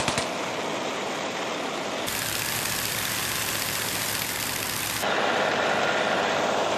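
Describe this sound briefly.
Replica WW1 fighter's aero engine running steadily, with short bursts of rapid machine-gun fire several times.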